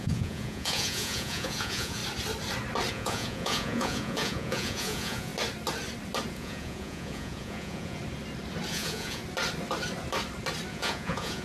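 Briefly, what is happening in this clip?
Metal spatula scraping and clinking against an aluminium wok in quick strokes as food is stir-fried, with a frying sizzle underneath.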